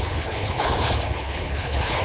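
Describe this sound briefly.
Double-stack container train of well cars rolling past at close range: a steady low rumble, with wheels clacking over rail joints and brief high wheel squeals now and then.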